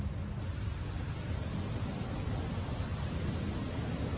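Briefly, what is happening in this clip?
Steady rushing noise with a heavy, fluttering low rumble, like wind buffeting an outdoor microphone.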